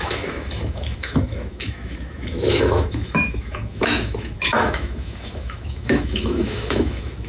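Chopsticks and spoons clinking against bowls and a pan during a meal: scattered sharp clicks, the loudest about four seconds in.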